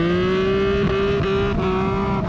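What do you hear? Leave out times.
S54 straight-six in a drifting BMW E46 330 ZHP, revving up and down again and again, with tyres skidding and squealing.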